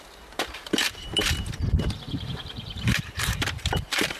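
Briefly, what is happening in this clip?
A few single wooden knocks as long poles are thrown onto a log roof frame.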